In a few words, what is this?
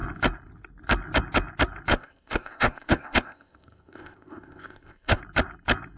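paintball gun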